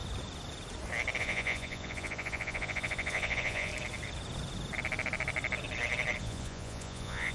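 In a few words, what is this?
frogs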